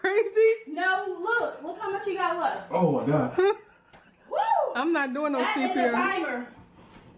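People's voices making drawn-out, mostly wordless sounds, with one long, sliding cry about four and a half seconds in: reactions to the burn of a super-hot chip.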